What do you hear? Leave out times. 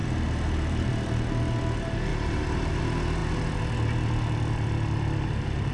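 Brixton Cromwell 125's single-cylinder four-stroke engine running on the move, with wind and road noise.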